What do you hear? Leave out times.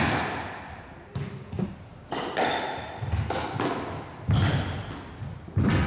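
Squash rally.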